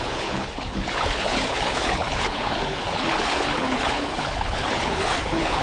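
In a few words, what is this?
water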